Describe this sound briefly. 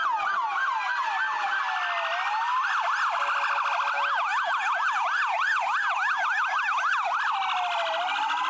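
Several emergency-vehicle sirens from passing fire trucks and ambulances sounding at once, wails and yelps overlapping.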